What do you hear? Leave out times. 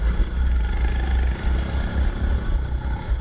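Yard kart's small engine running and revving as the kart is driven over a dirt track, with clatter from the kart.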